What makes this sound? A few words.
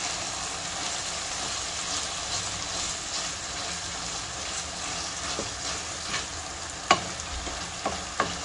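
frying food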